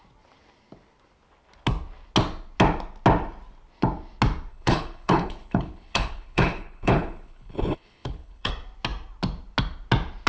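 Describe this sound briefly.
Carving axe chopping into a green-wood spoon blank held on a wooden chopping block.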